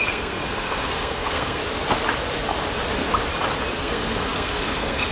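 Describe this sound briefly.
Steady high-pitched drone of insects in tropical mountain rainforest.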